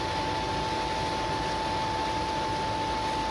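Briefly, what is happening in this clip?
Belt-driven centrifugal wet shell transport fan of a palm oil mill running steadily.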